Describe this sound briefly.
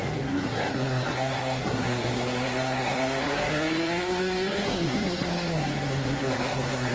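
Racing kart engine revving up and down as it laps the circuit.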